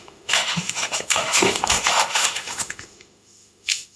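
Plastic sleeve and cardboard packaging crinkling and rustling under the hands as a phone manual is pulled out of its box, with sharp little clicks. About two and a half seconds in it stops, then two brief taps come near the end.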